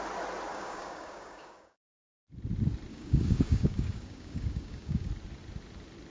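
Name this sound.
grouse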